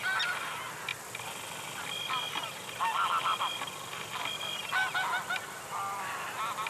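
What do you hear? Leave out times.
Geese honking in scattered bursts of several calls at a time.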